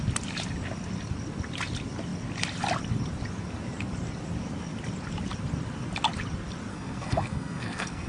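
Muddy shallow water sloshing and splashing as a person wades and feels through the mud with her hands, with scattered small splashes and drips over a steady low rumble.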